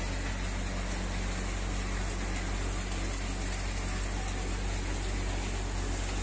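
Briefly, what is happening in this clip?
Tractor-powered four-fan maize thresher running.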